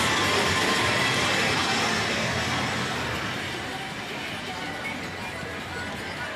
Akihabara Tokyo - In front of Patchinko Hall
Sliding door of patchinko hall opens from time to time and let out patchinko hell.